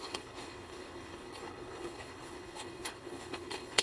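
Light clicks and taps of a hard plastic game-card case being handled as a microSD card is pushed into one of its card slots, with one sharp, louder click about three and a half seconds in.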